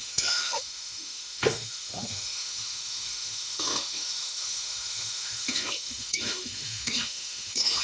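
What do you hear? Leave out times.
Spinach, cauliflower and potatoes sizzling in hot oil in a metal kadhai. A metal ladle stirs and scrapes them, clinking against the pan so that it rings.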